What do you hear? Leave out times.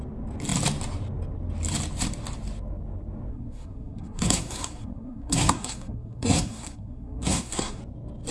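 Kitchen knife slicing long green beans on a wooden chopping board.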